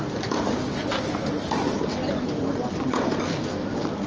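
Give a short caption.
Sharp, irregular knocks of a tennis ball on a clay court, about eight of them, over a low murmur of spectator chatter.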